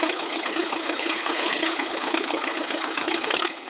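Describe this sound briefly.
Freshly restored 1951 Case D tractor's four-cylinder engine running.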